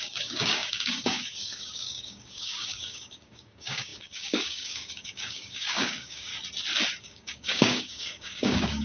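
Clear plastic wrapping of a roll-packed foam mattress crinkling and rustling as it is unrolled and pulled by hand, in irregular crackles. A low steady hum comes in near the end.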